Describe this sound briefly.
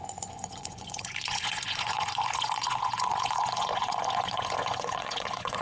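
Coffee poured in a steady stream into a ceramic mug, splashing and rising slightly in pitch as the mug fills.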